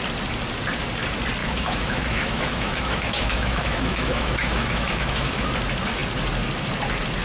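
Domestic cat lapping water from a bowl: faint, irregular wet ticks and drips.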